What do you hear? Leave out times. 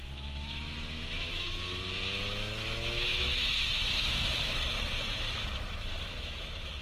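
Kawasaki Zephyr 750's air-cooled inline-four engine under way, its pitch climbing in three long rising sweeps as it accelerates through the gears, over a steady low rumble. Wind rushes over the microphone, coming and going.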